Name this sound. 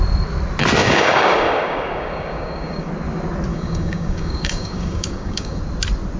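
revolver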